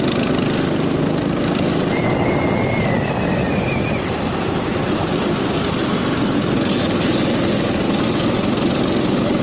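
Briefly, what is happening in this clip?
Go-kart engine running at speed.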